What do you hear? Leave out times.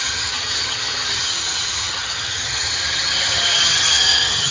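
Harbor Freight corded angle grinder cutting through the steel wires of a hog panel. The motor's whine sags and recovers over and over as the wheel bites into each wire and comes free, over a steady high grinding hiss.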